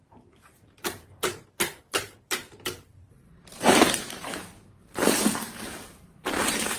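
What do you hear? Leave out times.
Hands poking, kneading and squeezing slime.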